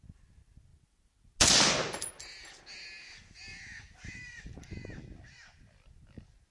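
A single loud gunshot from a hunting gun about one and a half seconds in. It is followed by a run of about seven harsh animal calls, roughly two a second.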